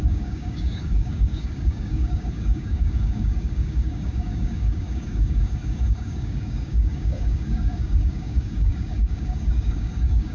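Cabin noise inside a Boeing 737-900 on final approach: a continuous low rumble of airflow and its CFM56-7B engines, heard from a window seat over the wing.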